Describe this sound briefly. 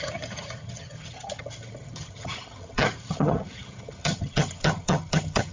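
Heavy cleaver chopping a raw duck on a wooden chopping block: loud, irregular single strikes.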